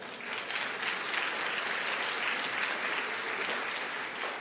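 Audience applauding lightly, building up about half a second in and dying away near the end.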